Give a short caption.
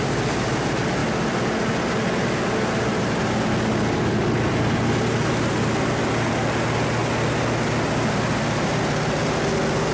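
Cummins NTA-855-G3 turbocharged inline-six diesel generator set running steadily at its governed 1800 rpm, carrying electrical load. The engine, cooling fan and alternator blend into one even drone.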